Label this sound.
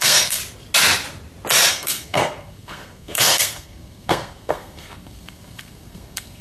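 gas revolver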